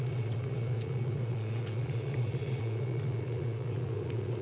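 A steady low hum that does not change, with a few faint clicks over it.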